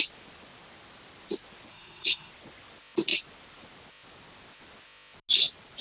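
Computer mouse clicks, about eight of them spread over several seconds, some in quick pairs, against near silence.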